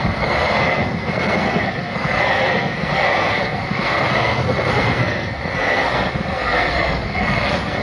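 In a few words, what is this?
freight train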